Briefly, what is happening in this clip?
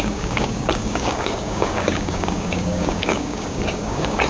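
A person chewing a mouthful of sushi rolls.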